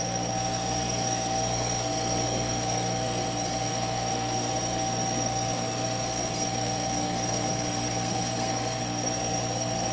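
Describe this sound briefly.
CNC router running steadily: a constant high-pitched whine over an even rushing noise, with no change in pitch or level.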